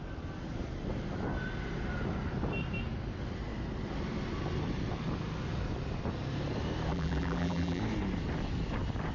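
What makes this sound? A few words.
motorcycle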